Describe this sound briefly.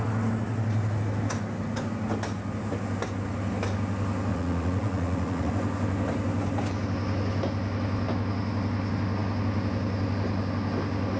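Class 55 Deltic diesel locomotive D9009 running along the line.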